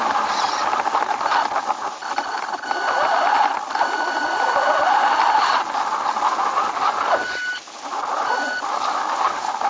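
WLtoys 10428 RC truck's electric motor and gearbox whining as it drives over a dirt trail, the pitch rising with the throttle, while a high thin whine cuts in and out several times.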